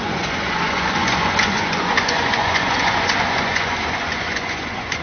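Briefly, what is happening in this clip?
Postwar Lionel O gauge train with a Pullmor motor running on three-rail track, wheels clicking on the rails.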